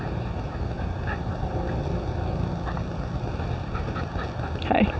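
Steady low rumble of wind buffeting the microphone, with one short spoken "hey" near the end.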